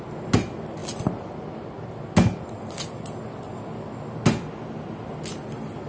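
A cleaver chopping through a corn cob onto a wooden cutting board: about seven sharp knocks, the three loudest roughly two seconds apart, with lighter taps between.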